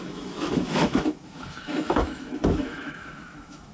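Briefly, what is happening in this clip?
Cardboard model-kit box lid being handled against a workbench: a few short knocks and rustles.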